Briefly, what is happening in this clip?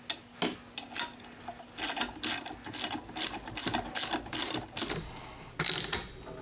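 Ratchet socket wrench clicking in short runs, tightening lock nuts on the bolts that hold the aerator's plugger spoons.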